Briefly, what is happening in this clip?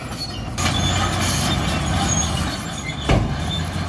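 Shantui crawler bulldozer's diesel engine running under load, with squeaks and clanks from its steel tracks and occasional sharp knocks.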